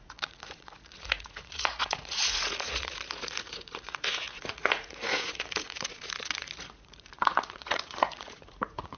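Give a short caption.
Slime being tipped out of plastic tubs onto a heap of other slime.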